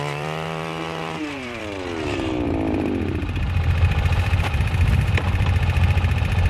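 Gas-powered ice auger running. Its engine note drops as the bit bites into the lake ice, then it runs on steadily under load while drilling a hole.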